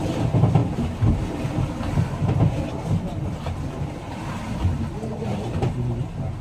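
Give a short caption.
Fishing boat's engine running, a continuous low rumble with irregular knocks and clatter throughout.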